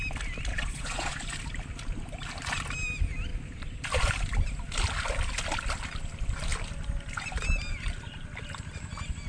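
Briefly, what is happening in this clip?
Hands and bare feet splashing and sloshing in shallow muddy water while fish are grabbed by hand, a string of short irregular splashes. Wind rumbles on the microphone underneath, with a few faint high chirps.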